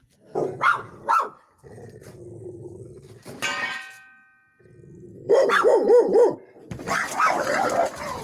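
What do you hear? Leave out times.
A dog barking repeatedly, in single barks and short runs.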